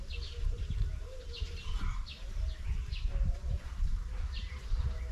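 Small birds chirping on and off, short high chirps about one or two a second, over a steady low rumble.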